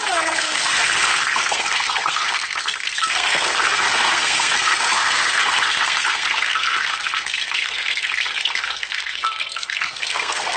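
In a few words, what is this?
frying food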